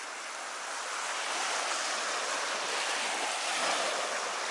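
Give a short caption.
Small waves breaking and washing up a sandy shore.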